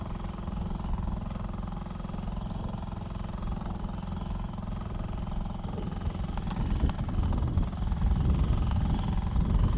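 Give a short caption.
Small sailboat's outboard motor running steadily under way, with water rushing and splashing along the hull.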